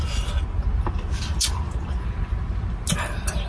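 Someone chewing a mouthful of ramen noodles close to the microphone, with a few short wet smacks and clicks, one about one and a half seconds in and a cluster around three seconds in, over a steady low hum.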